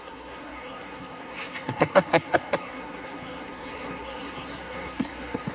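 A horse outdoors: a quick run of about seven sharp sounds about two seconds in, then only faint scattered sounds.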